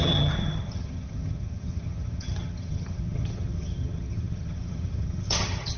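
Badminton racket striking a shuttlecock with a sharp crack, followed at once by a shoe squeak and thudding footfalls on a wooden court floor, with echo in a large sports hall. Another sharp knock comes near the end.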